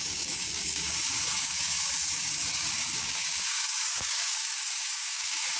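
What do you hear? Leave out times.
Curry leaves, urad dal and mustard seeds sizzling in hot gingelly oil in an iron kadai: the tempering stage of pirandai thokku.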